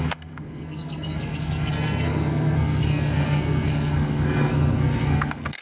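Small high-wing single-engine propeller plane droning overhead, growing steadily louder as it comes over low. A few short high chirps are heard about a second in, and the sound cuts off abruptly near the end.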